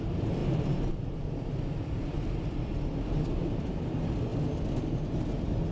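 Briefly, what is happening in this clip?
Steady low rumble heard from inside a car's cabin.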